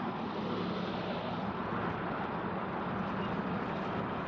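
Steady, loud vehicle roar with no distinct events.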